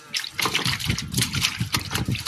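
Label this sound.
fishing net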